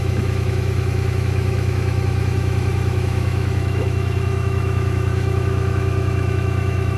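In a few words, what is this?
tractor engine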